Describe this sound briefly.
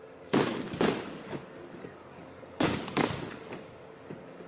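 Aerial fireworks shells bursting overhead.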